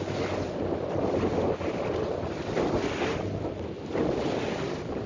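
Wind buffeting the microphone in gusts over a rough, choppy sea, with waves washing around a small aluminium boat and a faint low hum underneath.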